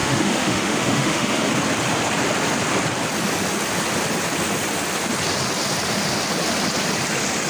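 Fast river water rushing and churning over rocks through a narrow boulder channel, a steady loud rush.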